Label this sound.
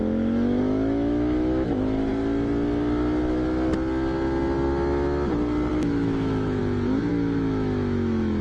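motorcycle engine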